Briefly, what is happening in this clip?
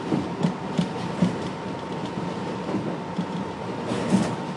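New York City Subway train running on elevated track, its wheels clacking over rail joints and switches at irregular intervals above a steady rumble and a faint steady whine.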